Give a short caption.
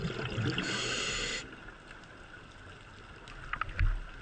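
Scuba diver breathing through a regulator underwater.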